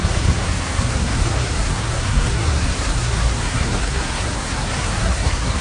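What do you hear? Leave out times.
Steady rain falling and pattering on surfaces.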